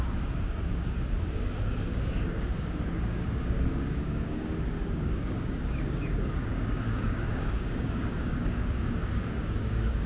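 Road traffic running past: a steady low rumble of vehicles. In the middle a heavy truck's engine can be heard, its pitch shifting up and down over a few seconds.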